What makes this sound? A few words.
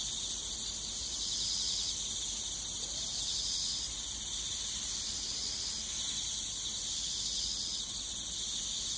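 insects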